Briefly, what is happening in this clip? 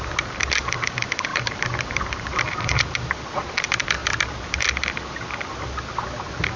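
Small wooden fishing boat drifting at sea, with waves lapping and slapping against the hull in quiet, irregular knocks and splashes.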